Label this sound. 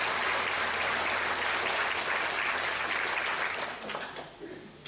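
audience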